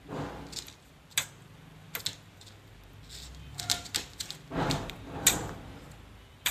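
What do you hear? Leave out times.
Alexandrine parakeet biting and nibbling a piece of fruit held in the fingers: faint, irregular sharp clicks of its beak.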